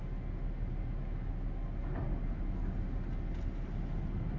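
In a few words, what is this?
ship engine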